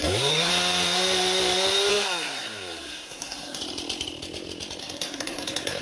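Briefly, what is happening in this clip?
Stihl MS 261 C-M chainsaw's two-stroke engine free-revving with no wood being cut.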